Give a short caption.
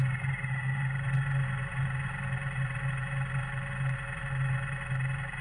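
Kawasaki W800's air-cooled parallel-twin engine running steadily at low road speed, heard from a camera mounted on the bike, with a low pulsing exhaust note.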